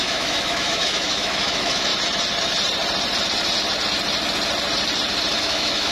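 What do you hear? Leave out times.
Homemade engine-driven circular sawmill ripping a teak log lengthwise: the blade cuts steadily through the wood over the running engine. The cutting sound dips briefly a couple of times.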